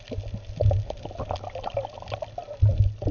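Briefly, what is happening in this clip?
Sea water sloshing and bubbling around a camera held at the surface, heard mostly underwater with heavy low thumps from swimmers' strokes and kicks.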